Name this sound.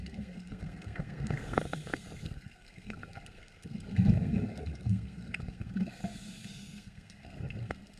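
breathing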